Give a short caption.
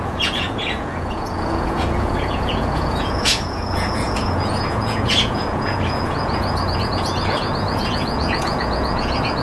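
Small caged finches calling.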